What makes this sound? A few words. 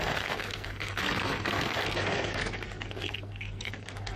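paper bag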